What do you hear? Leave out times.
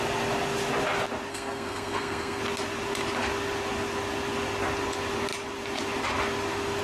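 A steady mechanical hum with a constant mid-pitched tone, and scattered light clicks and taps.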